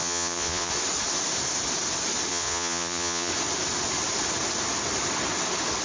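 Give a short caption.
Vegetable washing machine running.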